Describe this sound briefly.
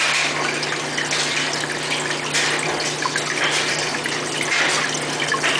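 Aquarium filter water splashing and dripping irregularly at the tank's surface, with a low steady hum underneath.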